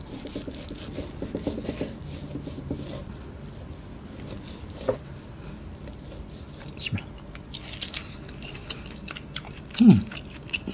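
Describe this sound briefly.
Serrated knife sawing through crusty roast lamb leg on a wooden cutting board: faint, repeated scraping and crunching strokes.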